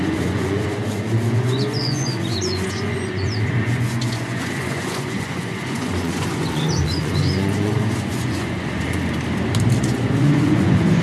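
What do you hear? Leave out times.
Birds calling: short gliding calls repeating throughout, with small clusters of high chirps now and then.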